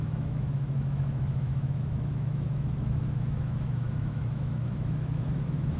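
Motor yacht's engines running as it cruises past at low speed: a steady low drone over a haze of wind and water noise.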